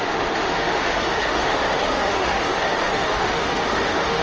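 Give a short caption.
Valmet Dv15 diesel shunting locomotive running as it moves along the track, with its engine and rolling wheels making a loud steady noise.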